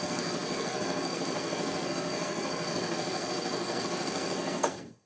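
Brother XL-6053 household sewing machine running at a steady speed, sewing a straight stitch, with a fast even rhythm of needle strokes. It stops with a short click about four and a half seconds in.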